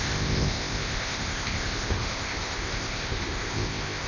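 Steady rain falling in a thunderstorm, a continuous even hiss.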